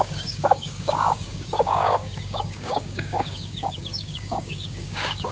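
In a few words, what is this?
chicken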